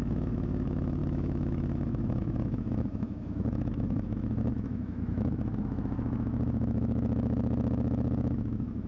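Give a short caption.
Triumph Scrambler 1200 XC's 1200 cc parallel-twin engine and exhaust, heard from the rider's seat while riding in city traffic. Revs rise in several pulls through the gears and ease off between them.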